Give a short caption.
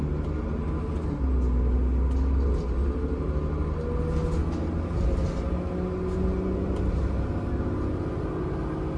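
Transbus Trident double-decker bus heard from inside while on the move: its diesel engine gives a deep, steady rumble with an engine note that rises and falls. Several knocks and rattles come from the body.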